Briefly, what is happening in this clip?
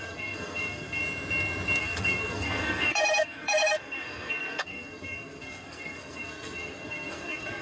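CN double-stack intermodal container train rolling past.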